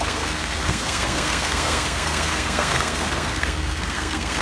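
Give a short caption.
Water rushing along the hull of a sailboat under motor, over the steady low drone of its engine.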